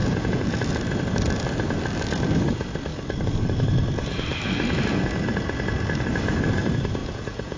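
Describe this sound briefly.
Paramotor engine running in flight, a steady thin drone under a low rumble of wind on the microphone that swells and eases.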